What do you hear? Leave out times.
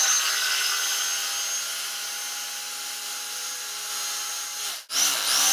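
Electric carving knife running, its reciprocating blades cutting through slab foam with a steady motor hum and a rasping hiss.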